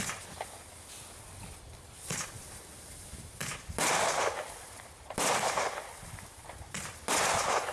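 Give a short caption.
Brightstar Bombay Nights 21-shot firework barrage cake firing.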